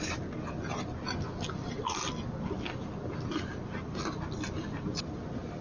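Chewing and wet mouth sounds of people eating rice and crispy pork by hand, with a louder crunchy bite about two seconds in.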